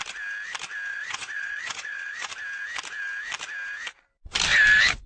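Camera shutter firing repeatedly: about nine sharp clicks roughly two a second, each followed by a short steady whir. After a brief pause comes a louder single shutter release with the same whir, then one last small click.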